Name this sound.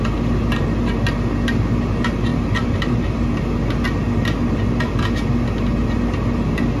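racquet string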